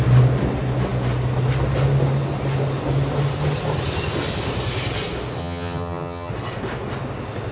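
Passenger cars of a train rolling past on a curve, with high wheel squeal in the middle. The low drone of the EMD FP9A diesel locomotives that have just passed fades out about three and a half seconds in, and the train noise grows fainter toward the end.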